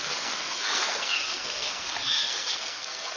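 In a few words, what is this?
seabirds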